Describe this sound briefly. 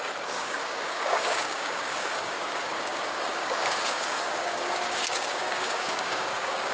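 Shallow mountain stream running steadily over rocks and riffles.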